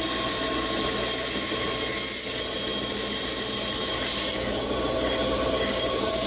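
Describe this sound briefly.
Band saw running and cutting a curved outline through a thick wooden block: a steady, high-pitched whine with the hiss of the blade in the wood.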